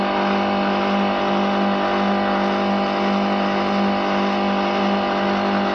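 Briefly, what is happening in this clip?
Nanobubble aerator's Japanese-made electric motor running, a steady unbroken hum as it drives air bubbles into the fish pond.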